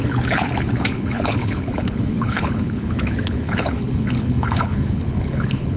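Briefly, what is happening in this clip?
Feral hog wading and feeding in shallow swamp water: irregular small splashes and sloshes, in clusters, over a steady low hum.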